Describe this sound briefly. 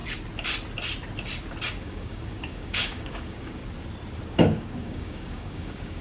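A hairbrush being pulled through a section of product-coated hair.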